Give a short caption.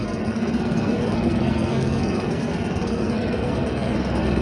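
Small outboard motor running steadily.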